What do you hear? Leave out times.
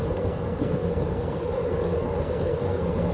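Steady rush of wind and road noise picked up by a bike-mounted action camera on a road bike riding at about 30–35 km/h.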